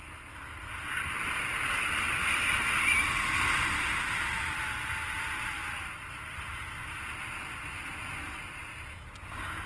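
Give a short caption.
Airflow rushing over the microphone of a camera on a paraglider in flight.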